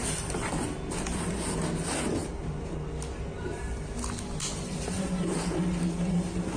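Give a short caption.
Cardboard shipping box being handled and opened by hand.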